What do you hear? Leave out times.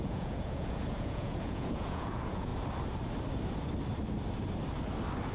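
Steady road and wind noise from a moving car.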